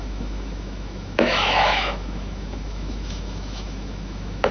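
Tip of an active capacitive stylus touching down on a tablet's glass screen and sliding across it as lines are drawn, twice: a sharp tick, then a faint scratchy rub.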